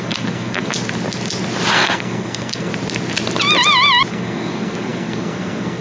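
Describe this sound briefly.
One-week-old French Bulldog puppy whimpering in its sleep while dreaming.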